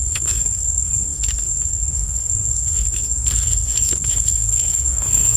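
Forest ambience: a steady high-pitched insect drone over a low rumble, with a few faint clicks and soft rustles.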